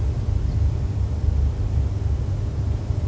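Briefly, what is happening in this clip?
Steady low rumble of room noise in a large church, with nothing else standing out.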